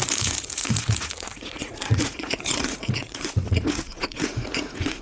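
Crisp crunch of a bite into a fried lumpia (Filipino spring roll), close-miked, at the start, followed by soft, irregular chewing of the mouthful.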